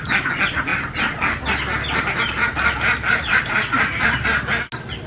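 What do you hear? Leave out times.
A flock of domestic ducks quacking in a rapid, continuous chatter.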